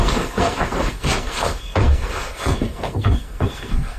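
Blue jays squawking in a rapid run of short, harsh calls, several a second, picked up indoors from outside an office window.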